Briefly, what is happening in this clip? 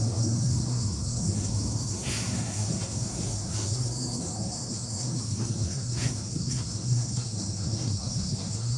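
A steady chorus of insects, such as crickets or cicadas, singing in a high even band, with an uneven low rumble underneath.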